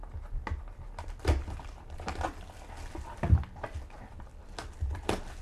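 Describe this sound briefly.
Topps Triple Threads card boxes being unwrapped and handled: plastic wrap is cut and pulled off, and the boxes are knocked and set down on the table in a string of irregular sharp knocks and clatters with crinkling between them.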